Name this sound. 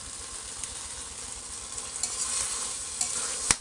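frying food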